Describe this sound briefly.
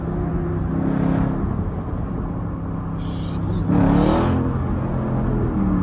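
Jeep's 5.7-litre Hemi V8 under way, heard from inside the cabin.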